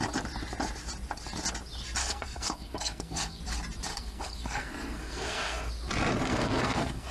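New MAN spin-on oil filter being turned onto its threaded mount by hand: a run of small clicks and dry rubbing as the hand grips and twists the canister, then a longer rubbing scrape lasting a second or two near the end.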